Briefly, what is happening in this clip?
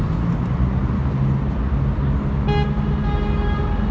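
Night-time city street traffic: engines running steadily close by.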